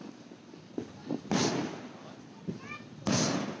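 Aerial fireworks shells bursting overhead: two main booms, one about one and a half seconds in and a sharper one a little after three seconds, each with a short echoing tail, and a few faint pops between them.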